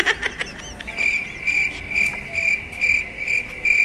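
Cricket chirping in evenly spaced pulses, about two a second, starting about a second in after a brief falling swoop.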